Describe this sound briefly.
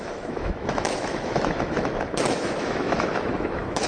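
Fireworks barrage: dense, continuous crackling and popping from bursting aerial shells, with frequent sharp bangs throughout.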